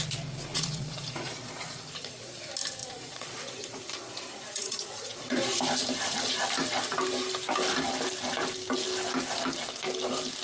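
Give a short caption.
Whole spices (bay leaves, cinnamon, cloves, cardamom) sizzling in hot butter and oil in a pressure cooker, stirred with a wooden spatula.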